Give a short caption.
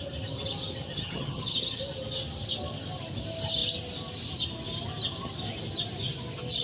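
Small birds chirping and twittering continuously, a dense stream of short calls.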